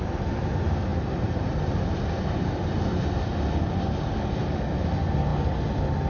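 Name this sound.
engine rumble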